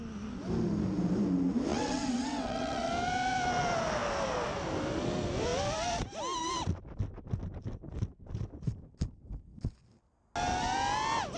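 FPV quadcopter's electric motors and propellers whining, the pitch rising and falling with throttle. About six and a half seconds in, as it goes into long grass, the sound breaks into short choppy stutters and cuts out briefly, then the motors spin back up with a rising whine.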